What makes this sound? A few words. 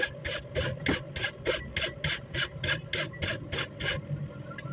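hand file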